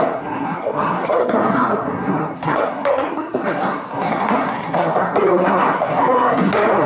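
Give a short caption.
Red merle border collie puppy barking repeatedly, in quick runs of barks, with a couple of sharp knocks among them.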